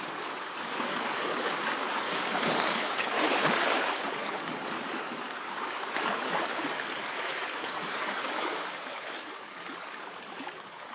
Waves at black beach Kambia, Santorini, Grecja - (53) BI Waves at Black beach
Binaural recording of waves at black beach of Kambia.
ZoomH2n, Roland CS-10EM